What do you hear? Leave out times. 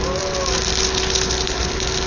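Food sizzling on a hot plate: a steady hiss with frequent sharp crackling pops, over a constant faint hum.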